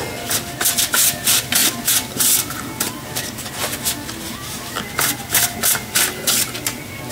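A deck of tarot cards being shuffled: a faint run of short, quick card flicks in irregular clusters, easing off in the middle and picking up again.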